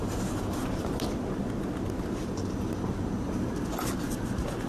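A few sharp taps and clicks over a faint steady room hum, the loudest a little over a second in and another about four seconds in: a cat moving about and pawing at a closed door.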